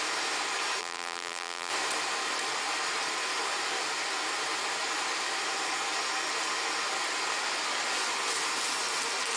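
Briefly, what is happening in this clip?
Arizer Extreme Q vaporizer's built-in fan running steadily on high speed, blowing vapor into a plastic balloon bag. A few brief rustles of the bag's plastic break in.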